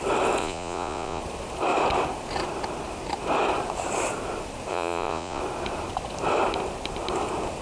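A person breathing heavily close to the microphone, one breath about every second and a half, with faint clicks of twigs and brush in between.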